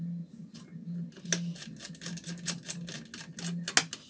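Irregular small clicks and taps of a screwdriver and hands working on a laptop motherboard and its cooling heatsink, with two sharper clicks about one and a half seconds in and near the end.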